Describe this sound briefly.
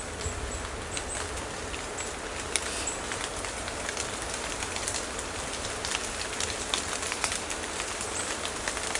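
Light rain pattering: many scattered drop ticks over a steady hiss, with a low rumble of wind on the microphone.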